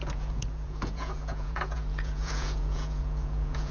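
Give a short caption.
Hands pulling the plastic cap off a thermos lid: scattered light clicks and rubbing as the silicone-greased cap comes away, over a steady low hum.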